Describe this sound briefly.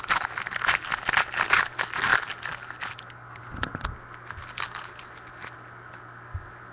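Trading-card pack wrapper crinkling and tearing as it is torn open by hand.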